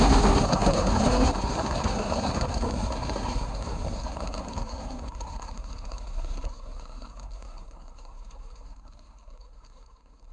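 Powered parachute engine running, loud at first and fading steadily over about twelve seconds.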